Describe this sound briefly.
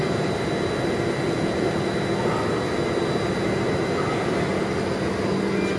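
Ice-slurry pumping rig running with a steady mechanical drone and hum while it pushes very high ice fraction slurry out through the pipe outlet.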